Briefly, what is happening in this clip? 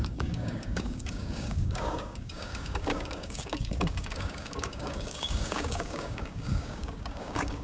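Santa Cruz electric mountain bike ridden over a rough dirt trail: a steady tyre and trail rumble with frequent knocks and rattles from the bike over bumps.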